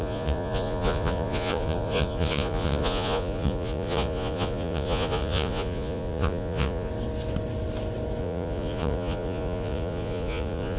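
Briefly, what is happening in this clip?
A steady low hum with a few faint steady tones, under scattered clicks and scrapes from the phone being handled and brushed against the underside of a truck.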